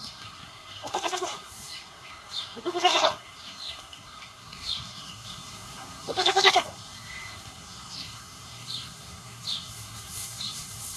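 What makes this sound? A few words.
goat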